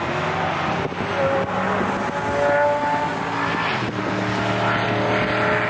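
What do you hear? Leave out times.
Car engines being driven hard, with more than one car running at once. Their pitch climbs again and again and drops back at the gear changes.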